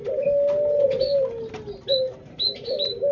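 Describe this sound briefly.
Ringneck doves cooing over and over in short, bending calls.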